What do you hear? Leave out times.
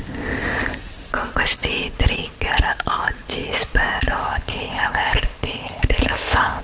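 Close-miked ASMR whispering into the microphone, broken up by many sharp wet mouth and tongue clicks.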